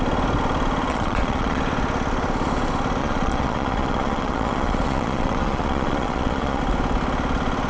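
Aprilia 125 cc single-cylinder motorcycle engine running steadily, with no revving.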